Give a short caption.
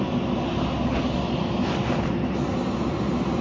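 JCB backhoe loader's diesel engine running steadily while the machine works.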